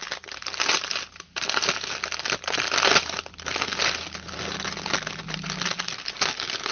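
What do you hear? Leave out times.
Clear plastic bags of diamond-painting drills crinkling as they are handled and turned over by hand.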